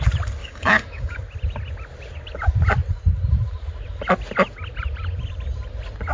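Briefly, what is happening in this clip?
Domestic ducks calling: scattered short, harsh quacks.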